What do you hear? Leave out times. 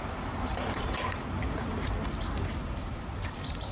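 Tits at a bird feeder: a scattered few sharp taps and clicks of beaks pecking at seed and birds landing on the feeder.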